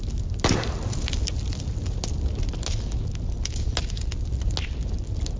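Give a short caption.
Fire burning and crackling.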